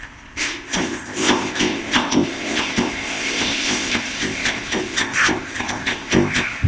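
Braided rope being wound onto a spinning winding disc, the rope rubbing and rasping as it runs through a gloved hand, with many quick irregular ticks. It starts about half a second in.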